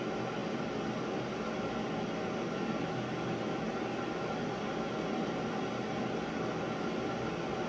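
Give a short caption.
Propane shop heater running steadily: an even rushing noise with faint steady hum tones throughout.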